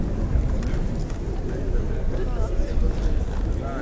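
Hoofbeats of an Anglo-Arab filly trotting in hand on turf, over a steady low rumble.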